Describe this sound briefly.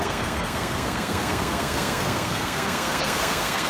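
Atlantic Ocean surf breaking and washing in around jetty rocks.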